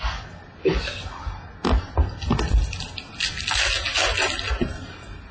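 A trading-card pack's plastic foil wrapper and cards handled on a table: a few light taps and clicks, then about a second and a half of crinkling wrapper, loudest just past the middle.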